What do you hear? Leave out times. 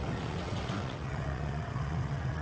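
Diesel engine of construction machinery running with a steady low rumble.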